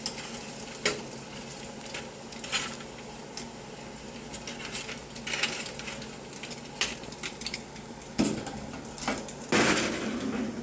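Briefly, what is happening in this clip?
Metal tongs clicking and scraping on a foil-lined baking sheet as bacon strips are turned on an open oven rack, over faint sizzling of the bacon.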